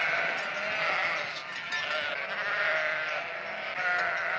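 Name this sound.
sheep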